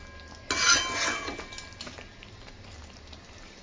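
A spatula stirring chicken pieces through thick masala in a metal kadhai, mixing in the salt: one short burst of wet scraping about a second in, lasting about a second, then only faint stirring.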